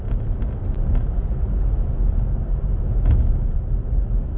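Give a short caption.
A car's engine and road noise rumble steadily while driving, with scattered light clicks.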